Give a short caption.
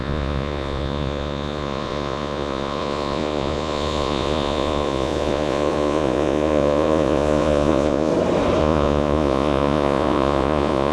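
Radio-controlled aerobatic airplane flying overhead, its motor and propeller droning with the pitch shifting as it manoeuvres.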